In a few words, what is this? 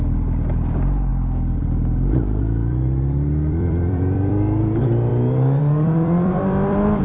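motorcycle engine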